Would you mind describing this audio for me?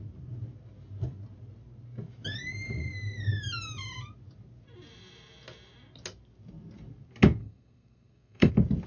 Sound effects > Human sounds and actions
Various Door Sounds - Knocking, Opening/Closing, Rattling
recorded on an audio technica at8035 as a test, just wanted to see how the directionality sounded from across the room- figured i'd throw it up here in case the sounds were of any use to anybody!